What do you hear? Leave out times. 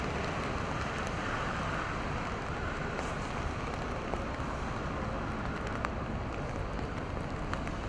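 Rain falling on a wet city street, mixed with the steady hiss of traffic, with scattered drops ticking.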